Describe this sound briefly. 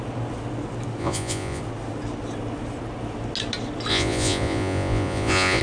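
Bar-counter handling of a glass tequila bottle and metal bar tools: a few light clinks.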